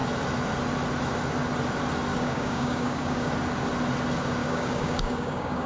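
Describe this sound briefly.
Marvel 8-Mark-1 vertical bandsaw, three-phase 230V, switched on and running steadily with a steady hum, its coolant pump wired to run whenever the blade runs.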